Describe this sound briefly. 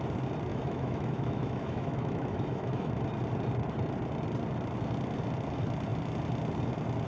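Truck diesel engine idling steadily, heard from inside the cab.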